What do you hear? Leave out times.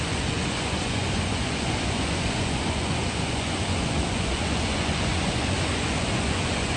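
Waterfall: a steady, loud rush of falling water.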